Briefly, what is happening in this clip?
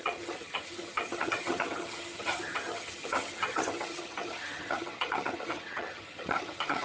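Chopped green beans, carrot and capsicum sizzling in hot oil in a nonstick pan while a spatula stirs them, with frequent irregular scrapes and taps of the spatula against the pan.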